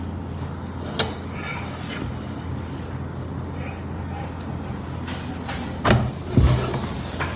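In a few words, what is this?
frying food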